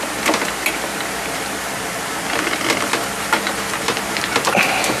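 Crimping pliers and locking pliers clamping a blue butt connector onto a wire: scattered sharp metal clicks and small rattles, with the rustle of gloved hands handling the tools, thickest near the end.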